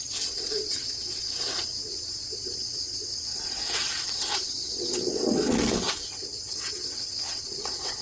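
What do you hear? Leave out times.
Insects chirring in a steady, high continuous trill. A few faint knocks sound through it.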